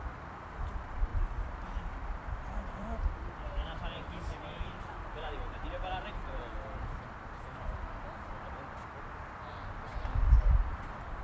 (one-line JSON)
{"title": "Calle Freud, Madrid, España - The parking sound", "date": "2018-11-29 19:15:00", "description": "This audio shows the different sounds that we can hear in the parking lot of the university campus located next to the train station.\nYou can hear:\n- Cars going in and out.\n- Doors of cars, opening and closening.\n- People talking far away.\n- Traffic noise far away.\n- Steps of people walking.\nGear:\n- Zoom h4n\n- Cristina Ortiz Casillas\n- Daniel Daguerre León\n- Carlos Segura García", "latitude": "40.54", "longitude": "-3.70", "altitude": "728", "timezone": "Europe/Madrid"}